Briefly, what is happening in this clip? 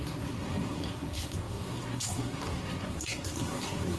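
Close-miked eating of smoked sausage and rice: irregular wet smacks and clicks of chewing and biting over a steady low hum.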